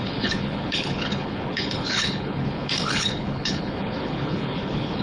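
Metal spoon clinking irregularly against a small glass bowl while beating an egg. The clinks come in a scattered run of about eight over the first three and a half seconds, then die away.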